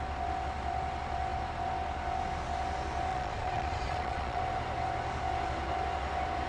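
Diesel railcars running at a station: a steady low engine throb with an even pulse, and a steady high whine held over it.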